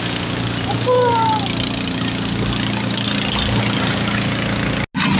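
An engine idling steadily. A short high call glides slightly downward about a second in, and the sound cuts out for an instant just after five seconds.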